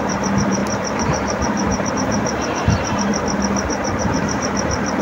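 An insect, cricket-like, trilling in a steady, even high pulse of about nine beats a second over a faint background hiss.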